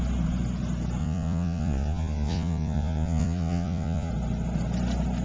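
An engine running steadily: a low, even hum with no change in speed.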